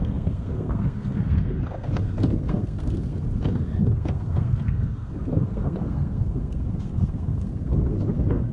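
Wind rumbling steadily on the camera microphone, with scattered knocks and rattles as a landing net and gear are handled on a kayak.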